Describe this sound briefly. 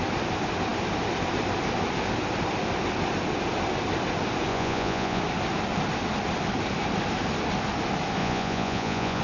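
Picanol weaving loom running at speed: a loud, dense, steady machine noise that does not change.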